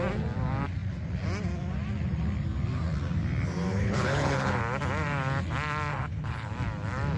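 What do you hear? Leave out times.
Several motocross bikes riding a dirt track, their engines revving up and down over and over as riders accelerate, shift and brake through the turns, with more than one bike often heard at once.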